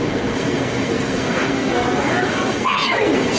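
A dog gives a sudden yelp about three seconds in that slides steeply down in pitch, followed by a second fainter falling cry, over a low murmur of voices.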